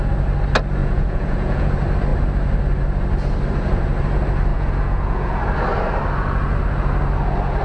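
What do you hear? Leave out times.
A lorry's diesel engine idling steadily, heard from inside the cab.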